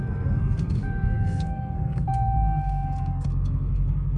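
Supercharged 6.2-litre HEMI V8 of a Dodge Hellcat Redeye running steadily at cruise, a deep low rumble. A thin steady high tone sounds over it for about two and a half seconds from about a second in.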